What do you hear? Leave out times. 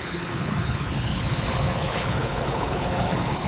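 Three-sided sanding machine running steadily, its spinning abrasive disc heads and brush rollers making an even rushing noise at a constant level.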